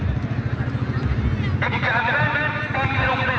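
Low rumble on the microphone with crowd murmur from the spectators. About halfway in, a voice starts talking and carries on.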